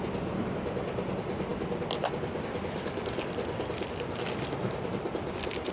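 A sharp metal clink about two seconds in as a slab of bacon goes into the frying pan on a Winnerwell Nomad View wood stove. After it come scattered sizzling pops and crackles from the pan and the wood fire, over a steady low background hum.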